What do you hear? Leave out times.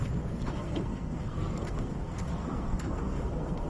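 Steady low rumble of wind on the microphone over a boat on choppy water, with faint scattered ticks and splashes of small waves lapping at the hull.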